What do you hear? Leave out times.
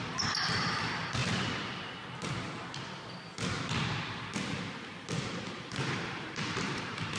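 Irregular series of thuds and knocks, some in quick succession.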